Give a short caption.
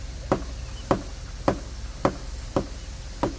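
Footsteps on railway ballast at a walking pace.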